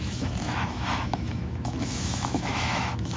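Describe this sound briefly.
A picture book's paper page being turned, rustling and sliding in several soft swishes.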